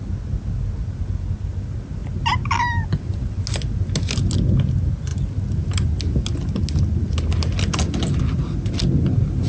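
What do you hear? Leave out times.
Calico cat meowing in a pleading way, wanting out at the window.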